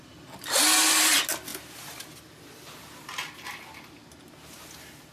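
A cordless drill runs in one short burst about half a second in, driving a screw through plywood into the tiled wall.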